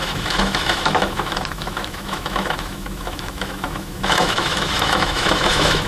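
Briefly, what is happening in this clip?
Raindrops tapping irregularly on glass.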